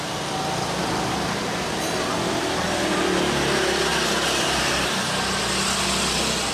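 Street traffic: a motor vehicle's engine running as it draws near and passes, swelling to its loudest about three and a half seconds in and then fading.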